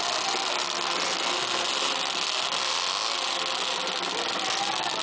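Vintage Ski-Doo snowmobile's two-stroke engine running steadily at low speed as the sled creeps along.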